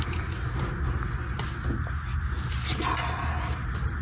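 A few faint clicks and knocks of a cup-type oil filter wrench being worked on a car's oil filter, over a low steady background hum.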